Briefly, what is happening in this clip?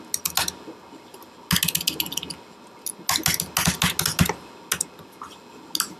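Typing on a computer keyboard: several quick bursts of key clicks.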